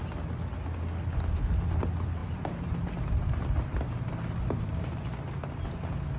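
Steady spring rain falling on a wet wooden deck and patio furniture: an even hiss with scattered sharp drips landing close by. A low rumble sits underneath.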